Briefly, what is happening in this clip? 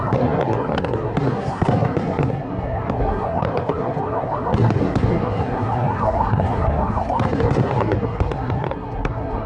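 Aerial fireworks display: a dense stream of shells bursting with bangs and crackles.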